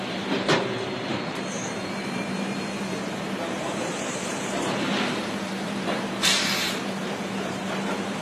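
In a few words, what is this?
casting machine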